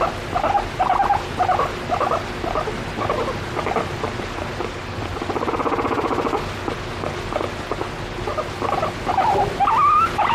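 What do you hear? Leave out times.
Abyssinian guinea pig vocalizing while being stroked by her owner.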